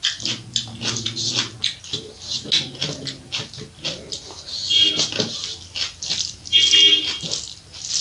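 Fingers mashing and mixing soft, starchy rice on a metal plate: faint wet squishing with many small clicks, along with chewing. Two short whine-like tones sound about four and a half and six and a half seconds in.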